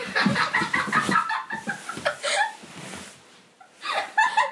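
A girl squeals and shrieks in short, choppy cries as she slides down carpeted stairs in a sleeping bag, with soft bumps as she goes over the steps. The noise dies down about three seconds in, and a few more short cries come near the end.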